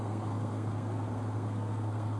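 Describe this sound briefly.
Class 31 diesel locomotive's English Electric 12SVT V12 engine idling steadily in a deep, constant drone, still cold after a cold start and putting out heavy exhaust smoke.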